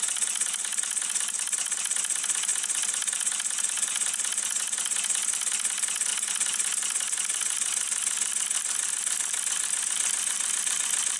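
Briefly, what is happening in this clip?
Mamod SP7 twin-cylinder gas-fired model steam engine running with a rapid mechanical ticking.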